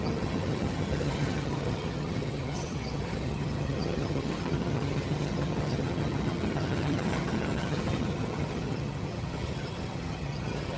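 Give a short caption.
Freight train of tank cars rolling past close by: a steady rumble of steel wheels on rail, with scattered clicks as the wheels cross rail joints.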